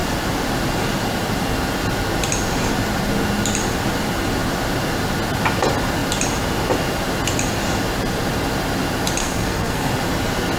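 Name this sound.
computer mouse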